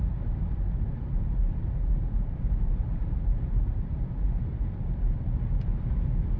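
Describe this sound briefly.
Wind rushing in through the open windows of a Jeep Wrangler driving at road speed, heard from inside the cabin, over a steady low drone of tyres and engine.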